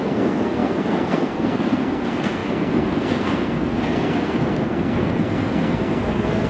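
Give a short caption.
New York City Subway train of Budd R32 stainless cars running through a station: a steady rumble of wheels and motors, with clicks of the wheels over rail joints in the later part.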